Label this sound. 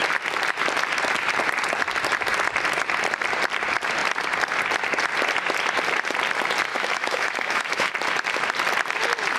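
applause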